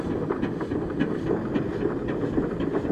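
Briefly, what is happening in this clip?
1910 Minneapolis 22hp steam traction engine running and moving under its own steam.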